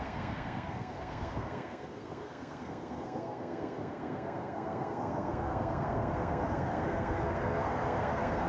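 Beechcraft King Air's twin PT6A turboprop engines and propellers running as it taxis: a steady propeller drone with a layered whine that grows louder about halfway through as the aircraft turns head-on.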